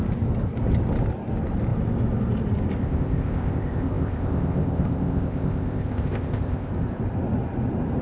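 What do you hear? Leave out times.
A car driving along a country road: a steady low rumble of road and wind noise.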